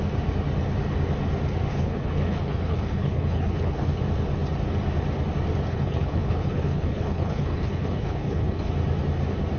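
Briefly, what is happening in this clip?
Cab interior of a Mercedes Actros lorry cruising at a steady motorway speed: a constant low drone of diesel engine and road noise.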